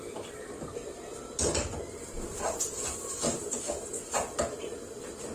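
A pot lid being handled and a wooden spoon stirring and knocking against a small cooking pot: one sharp clack about one and a half seconds in, then a run of lighter, uneven knocks and scrapes.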